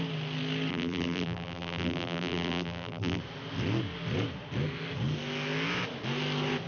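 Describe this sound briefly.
Mud-bog trucks' engines revving hard while driving through a mud pit.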